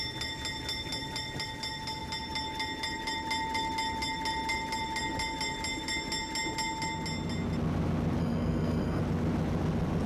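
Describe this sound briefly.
Rail journey aboard the DT12002 diesel locomotive: a steady low running rumble.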